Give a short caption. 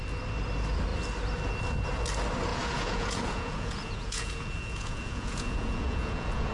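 Outdoor background.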